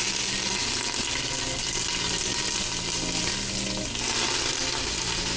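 Washed collard greens sizzling and popping in hot oil in an electric pressure cooker's stainless inner pot on sauté mode, the water on the leaves spattering. The hiss starts abruptly as the greens go in, with sharp crackles throughout.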